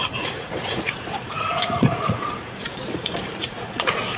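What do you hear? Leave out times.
Eating at a table: irregular sharp clinks and taps of a spoon against ceramic plates and bowls, a dozen or so spread out, with quieter handling noise between them.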